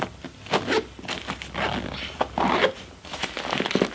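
Zipper on the front pouch of a SOG Bandit sling pack being pulled open in several short, uneven drags.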